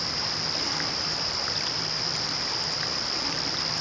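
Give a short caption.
River water running gently over stones in a shallow riffle, a soft steady wash, with a steady high-pitched tone on top and a few faint ticks.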